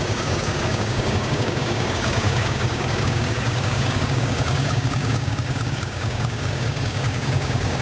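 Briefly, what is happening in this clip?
Auto-rickshaw engine running while riding through street traffic, with motorcycles passing.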